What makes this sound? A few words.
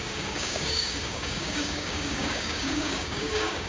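freight train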